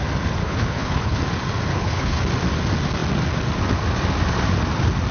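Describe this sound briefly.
Steady rushing road and wind noise of a car driving at highway speed, with a deep rumble underneath.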